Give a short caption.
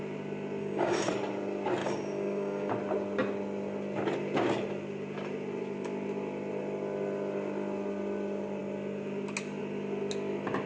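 Electric sewing machine running with a steady motor hum while stitching silver cord trim onto fabric, broken by about a dozen short, louder bursts.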